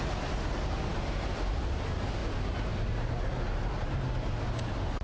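Loud, steady rumble of a vehicle in motion, with a low hum running under it, cut off abruptly about five seconds in.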